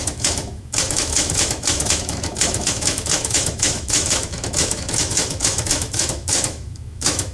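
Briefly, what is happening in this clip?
Smith-Corona Silent portable typewriter being typed on.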